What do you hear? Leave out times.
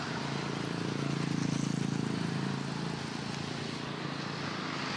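Road traffic passing on a highway: diesel trucks, buses and motorcycles drive by one after another, their engines swelling and fading as each goes past.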